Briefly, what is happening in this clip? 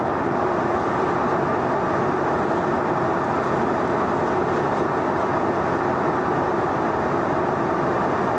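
Steady cabin noise of a Bombardier CRJ700 regional jet in flight: the rush of air past the fuselage and a constant hum from its rear-mounted turbofan engines, unchanging throughout.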